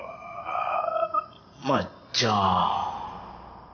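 A man gasping and groaning in pain: two short, sharp cries about two seconds in, each falling in pitch, the second and louder one trailing off slowly.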